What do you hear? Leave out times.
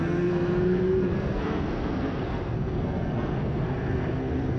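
Arctic Cat Crossfire 1000R snowmobile's two-stroke twin running loud through a GGB aftermarket exhaust can, its note rising and falling with the throttle.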